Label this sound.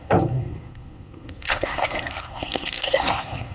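fish splash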